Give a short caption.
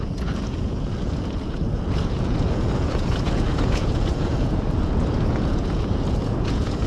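Mountain bike descending a dirt and gravel trail at speed.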